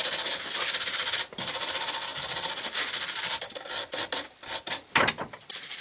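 Hand wire brush scrubbing scale off a freshly case-hardened, knurled mild-steel vise-jaw sample clamped in a vise: rapid back-and-forth scratching with a brief pause about one and a half seconds in, then slower separate strokes in the second half, stopping suddenly at the end.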